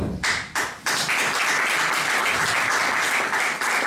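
Audience applauding: dense, steady clapping that starts about half a second in.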